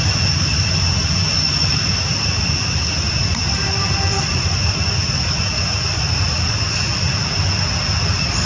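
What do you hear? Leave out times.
Outdoor ambience: a steady high-pitched insect drone over a constant low rumble.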